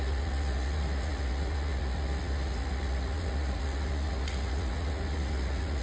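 Steady low mechanical hum, like a shop fan or air-conditioning unit running, with one faint click about four and a half seconds in.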